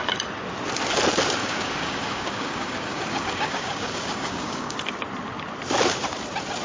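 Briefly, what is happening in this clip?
Feral pigeons and crows around a feeding spot: several short, loud bird sounds over a steady outdoor background.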